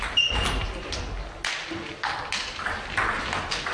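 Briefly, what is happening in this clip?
Table tennis balls clicking again and again as they strike tables, bats and the floor, many irregular hits overlapping from play in a large hall. A few short, high squeaks sound in between.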